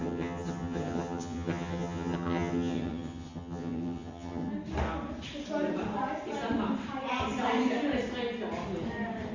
Infopoint, Tempelhofer Feld, Berlin - inside booth, talking
info stand, interesting mobile architecture made of wood and glass.
woman talks to a group of people about future and development of the Tempelhof area.
Berlin, Germany